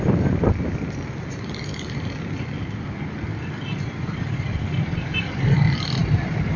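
Motorcycle fitted with an HHO hydrogen kit feeding its carburettor, running while being ridden, with a steady low rumble of wind and road noise and other traffic passing.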